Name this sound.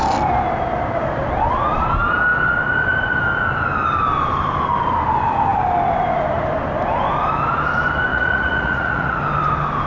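siren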